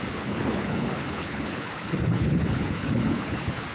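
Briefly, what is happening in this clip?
Steady rain falling on the vegetation.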